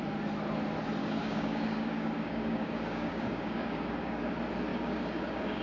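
Steady engine and road noise heard inside the cab of a small cargo truck on the move, with a constant low hum.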